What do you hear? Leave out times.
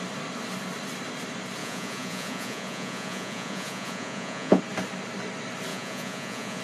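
A steady mechanical hum runs throughout.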